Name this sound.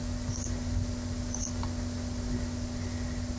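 computer mouse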